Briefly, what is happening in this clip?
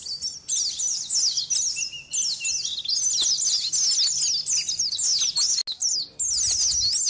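A flock of white-eyes (pleci) chattering nonstop, many rapid high-pitched chirps overlapping into one busy chorus: the noisy colony call used as a lure for wild white-eyes.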